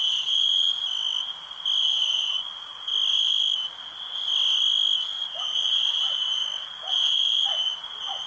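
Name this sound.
crickets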